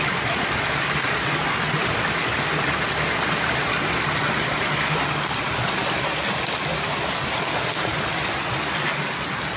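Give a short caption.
Shallow creek running steadily over rocks, with a few brief sharp splashes and knocks as two dogs wade and tussle in the water.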